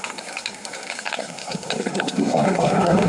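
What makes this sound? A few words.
scuba bubbles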